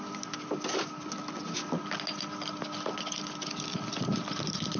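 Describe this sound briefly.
Paintbrushes scrubbing lathe gears and a stepped cone pulley in a tray of cleaning liquid: wet swishing with scattered metal clinks as the parts knock together, over a steady background hum.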